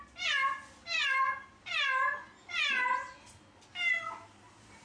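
A domestic cat meowing over and over, about one meow a second, each call falling in pitch; the meowing stops about four seconds in.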